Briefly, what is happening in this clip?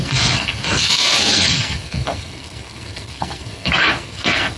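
A person eating tenshinhan (egg and thick sauce over rice) with a metal spoon.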